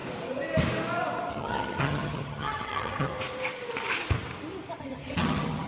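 A volleyball bounced on a concrete court floor about once a second, five thuds in all, over people's chatter and calls.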